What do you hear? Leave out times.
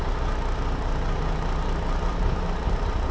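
Heavy truck's diesel engine running steadily as it creeps along behind a semi, with road rumble and several brief air-brake hisses.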